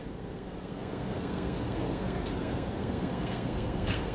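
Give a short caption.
ATM 900 series "Meneghino" metro train braking into a station.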